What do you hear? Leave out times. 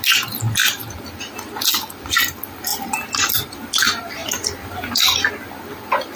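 Close-miked eating sounds: wet chewing and lip smacks with many sharp irregular clicks, from a person eating rice with chicken curry.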